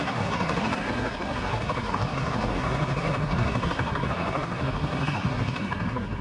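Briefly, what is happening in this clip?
PZL Mi-2 military helicopter flying past, its rotor and twin turbine engines making a steady, continuous noise.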